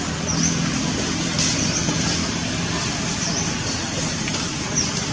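Outdoor ambience: a steady hiss with a low engine-like hum that fades out about halfway through, and a few short high chirps spaced well apart.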